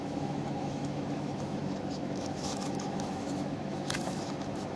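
Steady low background hum with faint small ticks of entomological pins being pushed into a wax plate in a glass petri dish, and one sharper click about four seconds in.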